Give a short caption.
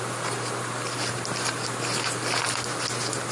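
Green iguana biting and chewing leafy salad greens: faint, irregular small crunches and clicks.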